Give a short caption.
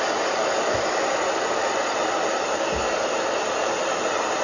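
Handheld hair dryer blowing steadily on one setting.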